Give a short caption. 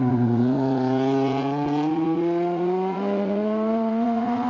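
Rally cars accelerating hard through a stage, each engine note climbing in pitch through the gears with short dips at the upshifts.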